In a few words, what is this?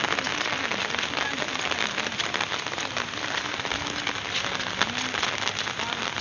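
rain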